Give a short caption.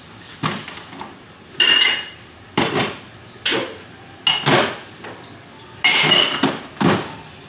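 Dishes and cutlery clattering as they are handled, in irregular clanks and clinks.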